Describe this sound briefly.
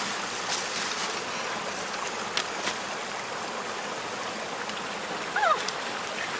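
Shallow rocky forest stream running steadily over stones, with scattered light snaps and crackles of dry sticks and leaf litter being handled and stepped on.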